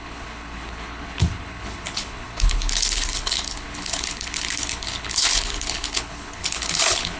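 A foil trading-card pack wrapper (2022 Panini Legacy Football) being crinkled and torn open by hand. The crinkling starts about two and a half seconds in, after a single sharp click.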